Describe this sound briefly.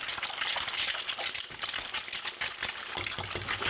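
Eggs deep-frying in a panful of hot oil, a loud, dense crackle and spatter as more eggs are dropped in; the water in the eggs makes the oil bubble up violently.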